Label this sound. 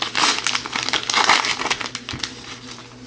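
foil wrapper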